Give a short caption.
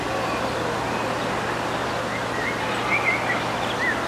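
Small birds chirping and singing in short, scattered calls over a steady outdoor hush.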